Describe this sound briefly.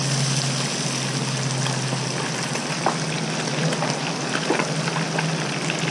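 Hot oil sizzling and crackling as one pan deep-fries and another sautés minced garlic, stirred with a wooden spoon. A few sharp pops stand out, over a steady low hum.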